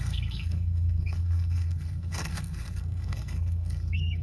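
Young ducklings peeping a few short times, a couple of peeps at the start and a quick run of them near the end, with light rustling in wood shavings over a steady low hum.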